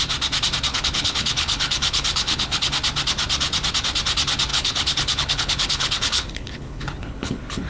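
150-grit sandpaper rubbed by hand on a leather wallet, in fast, even back-and-forth strokes: an abrasion test of the leather. The sanding stops abruptly shortly before the end, leaving a few faint handling ticks.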